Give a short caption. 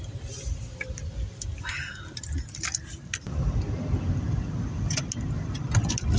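Inside a moving car.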